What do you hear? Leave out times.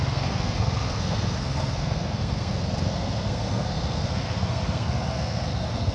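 Steady low rumble with an even hiss over it, with no distinct events.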